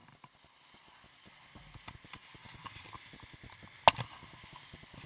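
Rapid small knocks and rattles from a body-worn action camera while its wearer slides downhill on snow, with a hiss of snow sliding that builds from about one and a half seconds in. One much louder sharp knock about four seconds in, as the camera lurches.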